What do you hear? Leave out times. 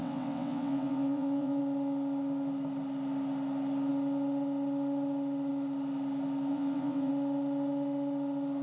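Nissan Maxima V6 engine held at a raised, steady speed.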